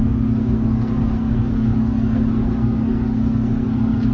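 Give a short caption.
A steady low hum that holds the same pitch throughout, with no other distinct sound.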